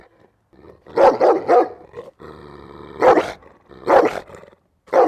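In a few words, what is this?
dog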